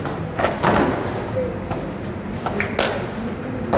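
A few sharp slaps and thuds of bare feet and bodies on a foam mat during karate sparring, the loudest just before the end as a fighter is thrown down onto the mat.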